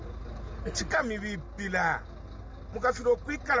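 A man speaking in short phrases, over a steady low background rumble.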